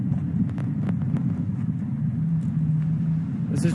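Steady low rumble of road traffic, with a few faint clicks. A man's voice comes in near the end.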